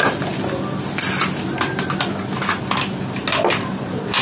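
A handful of sharp plastic clicks and taps from a DC barrel plug and a wall power adapter being handled and plugged in. The strongest clicks come near the start and about four seconds in.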